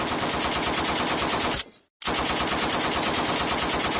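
Rapid machine-gun fire in two long bursts, with a short break about two seconds in.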